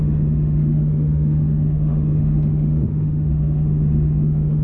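Cabin noise of a Boeing 737-800 taxiing with its CFM56-7B engines at idle: a steady low hum over a rushing background, dipping briefly about three seconds in.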